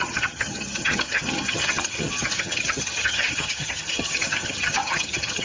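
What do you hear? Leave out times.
Egg-soaked bread slices frying in hot oil: a steady sizzle with many small crackles and pops.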